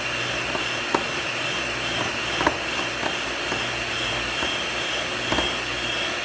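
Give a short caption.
Small handheld electric milk frother whirring steadily as it whips instant coffee, sugar and hot water into dalgona foam in a glass bowl.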